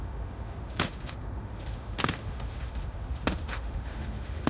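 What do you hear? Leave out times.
Ceremonial guards' boots striking stone paving in a slow, stamped march step.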